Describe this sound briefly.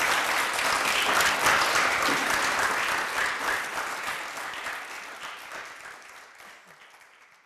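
Audience applauding.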